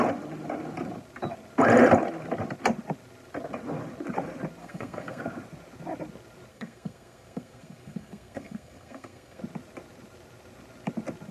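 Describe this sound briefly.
Electric sewing machine stitching in stop-and-start runs.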